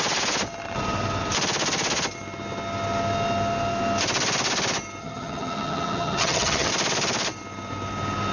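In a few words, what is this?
minigun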